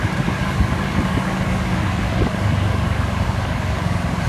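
Golf cart riding along a paved street: a steady low hum from its drive and the road, with a few light knocks.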